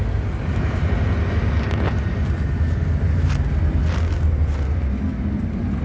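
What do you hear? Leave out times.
Scania K230UB bus's five-cylinder diesel engine working under way, heard from inside the saloon as a deep drone; the engine note drops and rises in steps as the automatic gearbox changes gear.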